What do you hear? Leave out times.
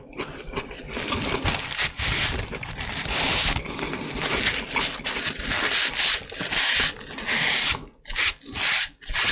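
Close-miked chewing and crunching of fast food, with wet mouth sounds coming in irregular bursts.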